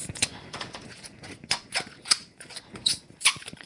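A short puff of air from a hand balloon pump into a short scrap of black 260 latex balloon right at the start, then the small balloon being squeezed, twisted and knotted by hand, with irregular rubbery clicks and a few brief squeaks.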